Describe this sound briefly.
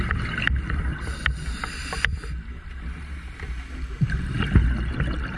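Scuba diver breathing through a regulator underwater.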